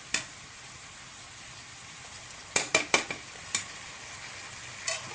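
Onions, shallots and crushed garlic sizzling steadily in hot coconut oil in a pressure cooker, with a few sharp knocks of the spatula and plate against the pot: a cluster about three seconds in and the loudest near the end.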